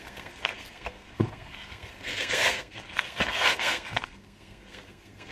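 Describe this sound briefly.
Zipper of a fabric storage bag for a car glass-roof sunshade being pulled open in several short zip strokes.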